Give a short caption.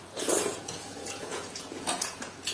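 Irregular wet squelching and smacking of hands working and eating watery panta bhat (soaked rice) from steel plates, with chewing and lip smacks.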